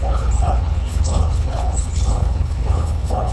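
A dog panting, a soft breathy rhythm of about two breaths a second.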